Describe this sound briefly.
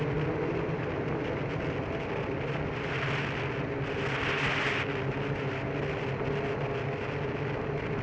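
Motorcycle engine running at a steady, unchanging pitch while cruising, over a constant rush of wind and road noise.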